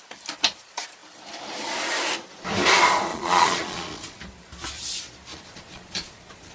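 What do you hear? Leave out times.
Wooden pocket door sliding along its track, rubbing lightly against the wall as it moves.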